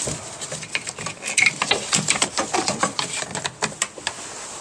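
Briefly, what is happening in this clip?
Irregular clicks, taps and light rattles of hard plastic as the brake booster vacuum pipe is worked and handled by hand.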